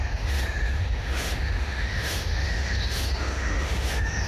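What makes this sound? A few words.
wind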